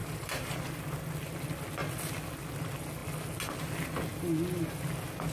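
Wooden spatula stirring and tossing pancit canton noodles and vegetables in a non-stick frying pan over a faint sizzle, with about six short, sharp knocks of the spatula against the pan.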